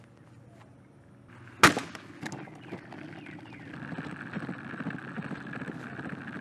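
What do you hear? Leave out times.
A Holmes Breeze Blaster plastic table fan being destroyed: a string of sharp cracks, about seven spread over the stretch.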